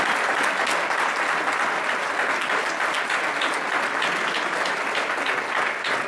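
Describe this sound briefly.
Audience applauding.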